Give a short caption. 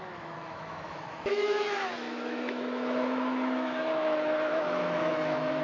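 A sports car's engine note falling gently as the car pulls away.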